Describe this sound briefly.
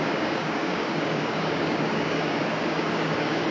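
A fan running steadily: an even rushing noise with a constant low hum.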